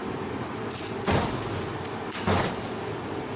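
Several sharp clicks and pops from a long utility lighter being sparked, and a flame catching on a lump of bread, over a steady hiss.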